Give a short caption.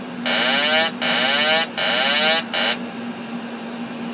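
Steady airflow and air-conditioning noise inside a Boeing 737-800 cockpit on final approach.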